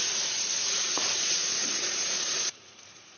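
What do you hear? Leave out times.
Onion-and-spice paste sizzling as it fries in butter in a kadhai, stirred with a wooden spatula, with a few faint scrapes.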